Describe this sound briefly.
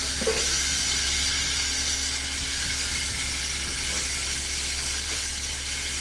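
Mini excavator's diesel engine running steadily under load as it lifts a cut concrete pile head up off its reinforcing bars.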